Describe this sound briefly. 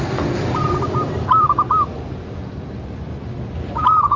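Zebra dove cooing.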